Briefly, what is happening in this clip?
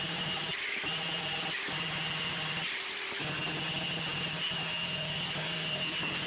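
Makita cordless 5-inch random orbit sander running steadily on a wooden table leg, a steady whir with a high whine.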